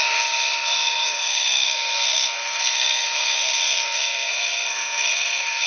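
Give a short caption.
Bench band saw with a vertical blade running and cutting a brass bar along a marked line: a steady high whine over a rasping hiss.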